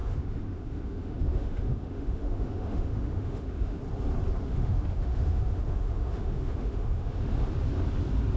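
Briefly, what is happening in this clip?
Wind buffeting the microphone of a camera on a moving bicycle, a steady low rumble.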